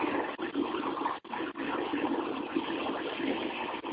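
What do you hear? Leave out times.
A vehicle engine running steadily, with its sound broken up by frequent brief dropouts.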